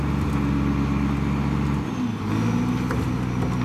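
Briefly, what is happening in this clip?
Bulldozer's diesel engine working under load.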